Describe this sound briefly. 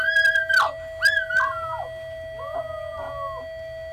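A young woman's high-pitched, drawn-out wailing cries of protest, three in a row.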